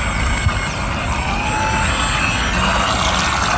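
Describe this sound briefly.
Radio-controlled model boat's small motor whining, its pitch rising and falling as the throttle changes.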